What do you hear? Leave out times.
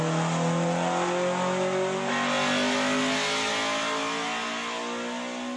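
Car engine accelerating under load.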